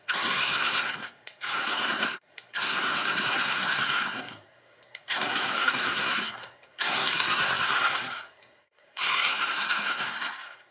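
Small electric motor and gear train of a toy remote-control carriage whirring as it drives, in repeated runs of one to two seconds that stop and start about eight times as the remote's buttons are pressed and released.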